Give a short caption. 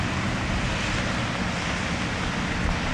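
Steady wind noise buffeting the microphone outdoors: an even rushing hiss over a fluttering low rumble, with no voices.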